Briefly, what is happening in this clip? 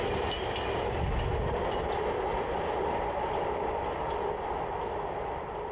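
Freight train of tank and flat wagons rolling past on the main line.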